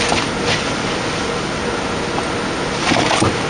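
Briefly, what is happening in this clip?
A Cardigan corgi puppy's paws and claws scrabbling and scuffing on carpet as it pounces after a laser dot, in three short bursts.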